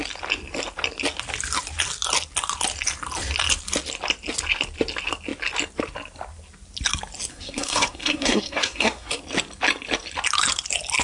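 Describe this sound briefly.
Close-miked chewing of grilled beef intestine (makchang), a dense run of short wet clicks and crackles.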